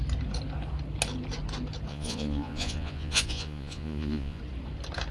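Irregular metal clicks and clinks of rescue gear being handled at a well-rescue tripod over a manhole, over a steady low hum.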